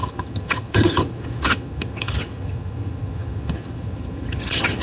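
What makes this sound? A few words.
slime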